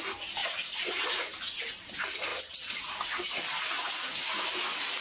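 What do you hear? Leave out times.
Water gushing from a spigot on a post and splashing onto the ground, while a large dog holds the spigot's lever open with its mouth to drink from the stream.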